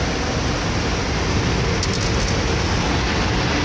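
Steady, even background rush with a low hum, like a fan or air handler running, with a few faint light clicks about halfway through.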